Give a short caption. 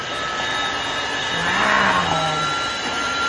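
Osotek H200 cordless wet-dry floor vacuum running steadily in auto mode, a motor whine over suction noise as it scrubs and sucks up a wet mess on tile.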